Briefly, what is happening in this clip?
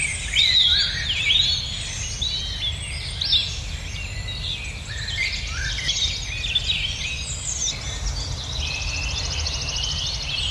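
Songbirds singing, many short high chirps and trills overlapping one another, over a low steady rumble.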